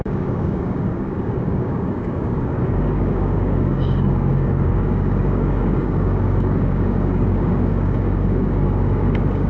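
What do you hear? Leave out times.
Car driving along a road, heard from inside the cabin: a steady engine hum and tyre noise, changing abruptly a few times. A run of quick, light, evenly spaced ticks comes in the later part.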